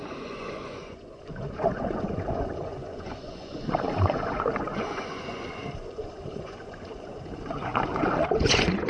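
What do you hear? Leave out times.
Scuba regulator breathing recorded underwater.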